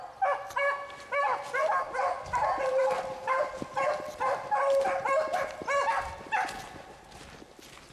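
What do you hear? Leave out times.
A pack of beagles baying in full cry, running a rabbit's track, with many overlapping voices.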